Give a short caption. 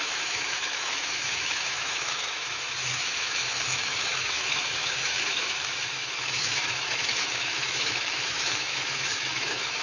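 Electric stick blender with a whisk attachment running steadily in a stainless steel bowl, whipping egg whites with sugar into a stiff meringue.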